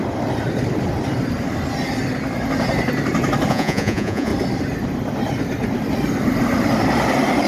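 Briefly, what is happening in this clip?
Intermodal freight train's double-stack well cars and trailer platforms rolling past at about 60 mph.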